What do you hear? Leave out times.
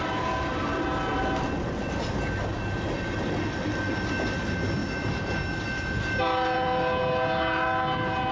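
Freight train of covered hopper cars rolling past at a grade crossing, wheels clattering over the rails, with the crossing bell ringing steadily.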